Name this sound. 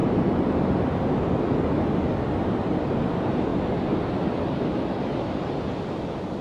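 wind and surf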